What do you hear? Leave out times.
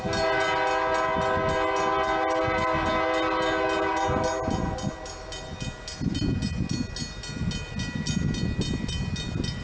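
Approaching freight locomotive's multi-chime air horn sounding long, long, short, long: the standard grade-crossing signal.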